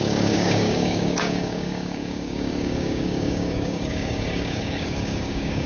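A motor vehicle engine, loudest at the start and fading away over the next two seconds as it passes, leaving a fainter steady hum. A single sharp click comes about one and a half seconds in.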